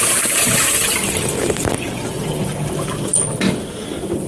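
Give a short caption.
Toilet flushing repeatedly.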